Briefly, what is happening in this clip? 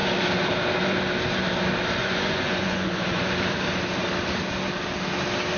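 John Deere 7350 self-propelled forage harvester chopping standing corn for silage, with a tractor pulling the forage wagon alongside: a steady mechanical drone with a few held tones through it.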